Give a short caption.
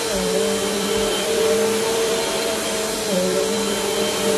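Bagless upright vacuum cleaner running on an area rug. Its motor hums steadily.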